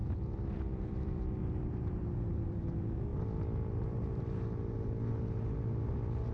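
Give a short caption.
Motorcycle engine running at steady cruising revs under heavy wind rush.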